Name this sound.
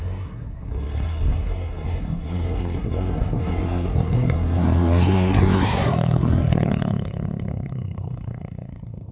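motorcycle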